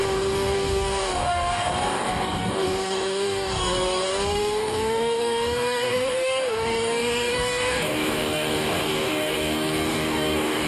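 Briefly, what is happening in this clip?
Racing sportbike engine running hard at track speed, heard from a camera mounted low on the bike.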